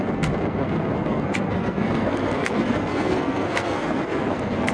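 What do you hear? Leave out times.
Loud steady rushing noise like wind buffeting the microphone over a low rumble.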